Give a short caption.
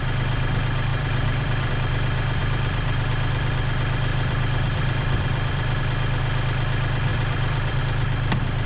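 Compact tractor's diesel engine idling steadily while the backhoe is uncoupled.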